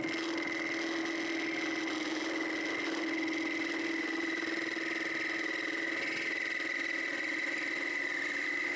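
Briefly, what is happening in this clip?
Wood lathe running with a steady hum and higher whine as a turning tool cuts into a spinning oak blank, shaping a small pivot.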